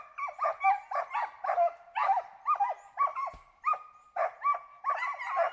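Hunting dogs barking fast and without a break, about three barks a second, baying at a squirrel up in the trees.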